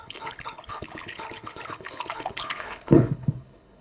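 Fizzy orange soda poured from a plastic bottle into a ceramic bowl, splashing steadily for about three seconds. Then a single loud thump and splash.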